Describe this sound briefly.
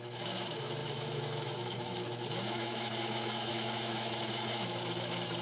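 920B toroid winding machine running steadily as it winds wire onto a toroid core.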